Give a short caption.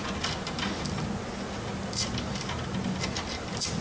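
Handling of a small right-angle corner clamp being tightened onto styrene model walls.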